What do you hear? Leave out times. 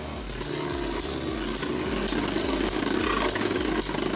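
Two Beyblade Burst spinning tops whirring on the floor of a clear plastic stadium, with frequent sharp clacks as they collide.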